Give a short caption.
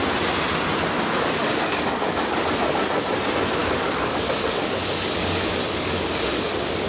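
Norfolk Southern freight train of tank cars and mixed freight cars rolling past at speed: steady noise of steel wheels on the rails, with clacking over the rail joints.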